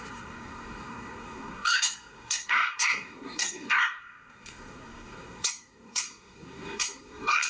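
Smooth-coat Chihuahua puppies yapping in play: a quick run of short, high-pitched yips starts about one and a half seconds in, then single yips come every half second or so.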